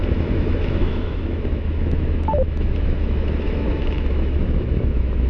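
Steady wind rush on the microphone over the low rumble of a Triumph Tiger 1200's three-cylinder engine, the motorcycle cruising along at road speed.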